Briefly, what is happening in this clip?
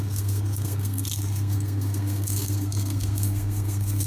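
A steady low hum under scattered faint clicks and rustles.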